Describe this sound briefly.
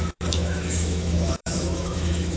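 Coloured pencil scratching softly on paper as a drawing is shaded in, over a steady low hum.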